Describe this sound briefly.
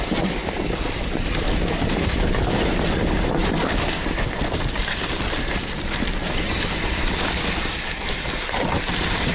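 Mountain bike ridden along a dirt forest singletrack: a steady rumble of tyres on dirt and roots with irregular knocks and rattles from the bike over bumps, picked up by a GoPro mounted on the rider or bike.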